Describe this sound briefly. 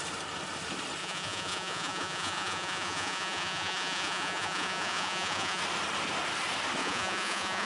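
Rice combine harvester running steadily as it cuts and threshes paddy.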